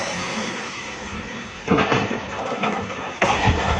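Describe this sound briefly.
Rock and earth pushed off a quarry cliff edge sliding down the face into the water below.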